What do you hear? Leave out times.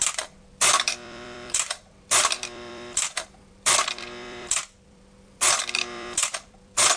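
Lionel ice-depot action accessory cycling.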